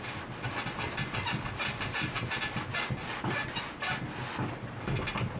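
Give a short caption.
Clothes iron pushed and pressed over satin fabric on a padded ironing board, with stiff fabric rustling and crackling under the hands. There are a few knocks of the iron on the board.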